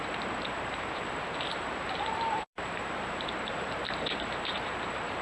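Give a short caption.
Red fox chewing food: faint, irregular small clicks and smacks over the steady hiss and thin high whine of a trail camera's microphone.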